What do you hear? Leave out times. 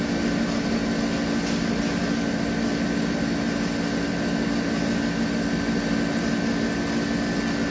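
Steady low hum with a constant hiss over it, unchanging throughout, with no distinct events.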